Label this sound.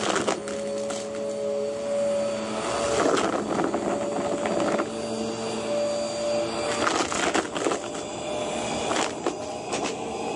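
vacuum cleaner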